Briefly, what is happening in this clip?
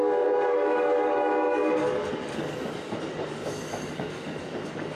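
Railroad air horn sounding long chord blasts.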